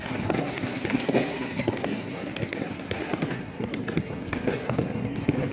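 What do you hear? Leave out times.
Fireworks and firecrackers going off all around.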